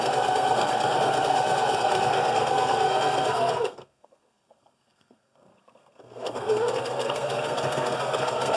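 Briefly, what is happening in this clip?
Singer electric sewing machine running a zigzag stitch.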